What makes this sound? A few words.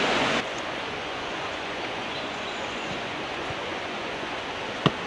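waterfall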